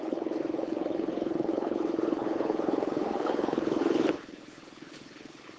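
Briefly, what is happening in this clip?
A motor engine running steadily, getting louder.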